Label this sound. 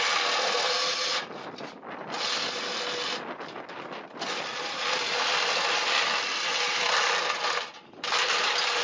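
power tool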